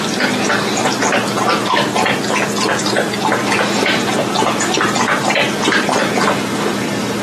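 Quick, irregular light clicks and taps, several a second, as a German Shepherd puppy plays with a hard plastic Jolly Ball, with one sharper knock a little after one and a half seconds in. A faint steady hum runs underneath.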